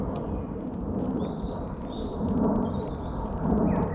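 Small birds chirping now and then over a steady low rumble, with a couple of low swells in the rumble in the second half.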